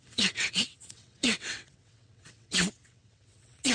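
A run of short, harsh, breathy vocal bursts, about five in four seconds, each under half a second, with quiet gaps between them; the loudest comes at the very end.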